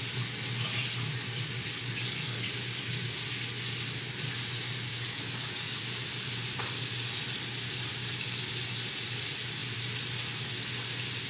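Steady rushing hiss of water, with a constant low hum under it, unchanging throughout.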